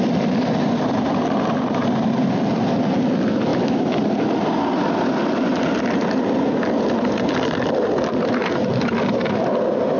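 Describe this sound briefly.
Skateboard wheels rolling over pavement.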